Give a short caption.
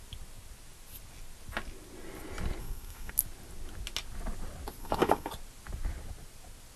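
Scattered light clicks and taps of small plastic model-kit parts being handled between fingers close to the microphone.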